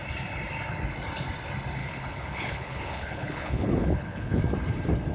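Case IH cotton picker running steadily as it harvests, a low engine drone with a faint steady machine whine. About three and a half seconds in, louder uneven low rumbling from wind on the microphone comes in over it.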